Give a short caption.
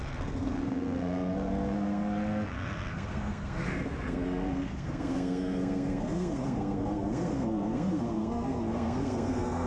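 TM 125 MX two-stroke motocross engine at full race pace, its pitch climbing hard and dropping again and again through throttle and gear changes, with wind rumbling on the microphone.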